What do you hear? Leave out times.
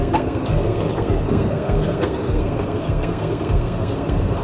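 Clatter of a busy street-food noodle stall: short clinks and knocks of metal and crockery scattered over a steady low rumble.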